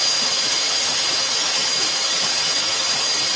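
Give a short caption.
Dust-extraction vacuum running steadily, drawing air through the hose of a hand sanding block during dry sanding of primer: an even hiss with a thin steady high whine over it.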